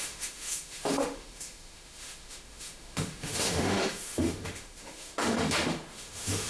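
A paintbrush stroking primer onto hanging fabric: a series of rough, uneven brushing swishes, with a sharp knock about half a second in.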